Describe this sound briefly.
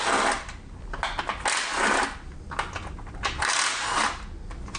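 Hand ratchet with a 10 mm socket clicking in short bursts of rapid ticks, several times over, as the transmission oil pan bolts are loosened.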